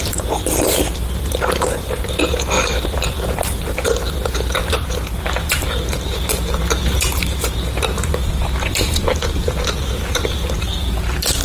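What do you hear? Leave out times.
Close-miked eating of peeled boiled eggs dipped in spicy gravy: soft bites and wet chewing, with frequent irregular sharp mouth clicks and smacks.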